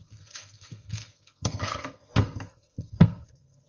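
Metal serving spoon scraping and knocking in a nonstick frying pan as thick, saucy chicken is scooped out: about five separate scrapes and knocks, the sharpest a little after three seconds in.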